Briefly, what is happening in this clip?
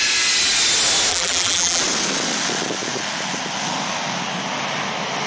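Boeing 707 freighter's four jet engines at takeoff power, the whine growing steadily louder as the aircraft rolls closer.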